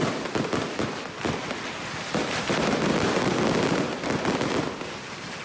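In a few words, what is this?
firecrackers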